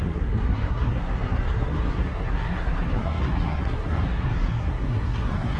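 Steady driving noise from a car moving along a paved road: a constant low rumble of tyres and engine, mixed with wind on the microphone.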